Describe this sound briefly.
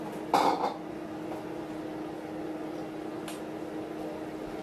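Pots and pans clattering.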